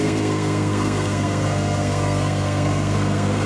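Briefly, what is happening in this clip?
Starcraft 6x6 ATV's engine running as the machine is driven, heard from aboard, its pitch rising and falling with the throttle.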